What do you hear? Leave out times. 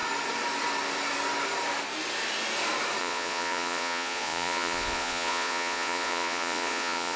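Handheld hair dryer running steadily while blow-drying hair, a rush of air with a steady motor whine.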